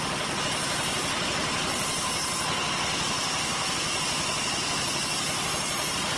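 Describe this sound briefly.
Sawmill bandsaw and its drive engine running steadily as the blade rips lengthwise through a teak log: one continuous loud mechanical din with no breaks.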